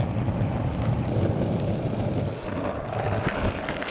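Skateboard wheels rolling over rough asphalt, heard from a camera mounted on the board: a loud, steady rumble with a few small clicks and knocks as the wheels cross cracks.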